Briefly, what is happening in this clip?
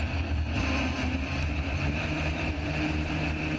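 Sand rail engine running under load while driving across sand dunes, its pitch rising and falling with the throttle, over a steady rumble of wind on the microphone.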